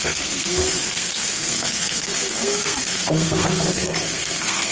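Chopped onion and garlic sizzling in hot oil in a frying pan: a steady hiss with small scattered pops. About three seconds in, a knock and a short scrape, with the wooden spatula at the cutting board.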